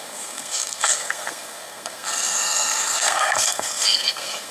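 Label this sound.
camera zoom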